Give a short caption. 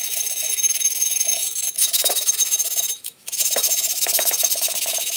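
Cut glass rim being wet-sanded by hand with an abrasive pad: a steady gritty rasping scrape in runs of strokes, stopping briefly a few times.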